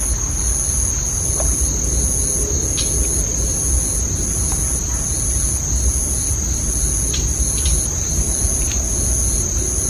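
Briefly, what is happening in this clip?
Insects shrilling steadily in the pond-side vegetation: one continuous high trill.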